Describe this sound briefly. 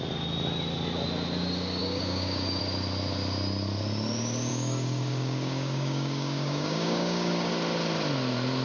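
Big-rig semi truck's diesel engine running hard under full load while pulling a sled.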